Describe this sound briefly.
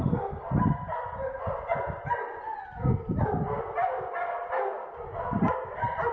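Dogs in rough play, an Irish wolfhound and smaller puppies, barking and yipping over and over in quick succession, with short pitched calls overlapping throughout.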